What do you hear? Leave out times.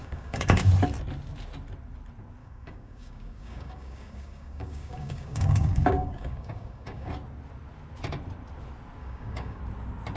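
Handling noise from a sailboat mast and its wire rigging and metal fittings: scattered clicks, knocks and rattles.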